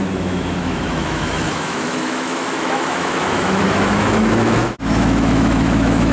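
Maserati GranTurismo S's 4.7-litre V8 running at low revs as it creeps in traffic. After a brief dropout about four and a half seconds in, it idles steadily and louder, heard close to the exhaust tips.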